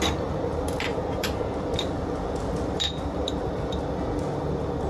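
Dishes and glassware clinking as they are handled: about seven light, ringing clinks, the loudest a little past halfway, over a steady low hum.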